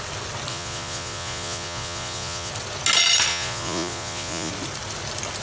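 Sliced onions and bell peppers frying in a wok: a steady, low sizzle with small crackles. A brief, louder rush of noise comes about two and a half seconds in.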